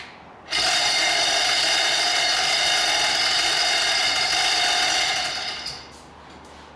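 A small motor running with a steady whir and whine, starting suddenly about half a second in and fading out about five seconds later.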